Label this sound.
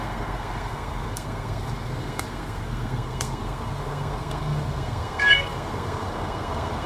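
room tone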